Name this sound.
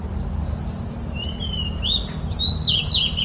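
bulbul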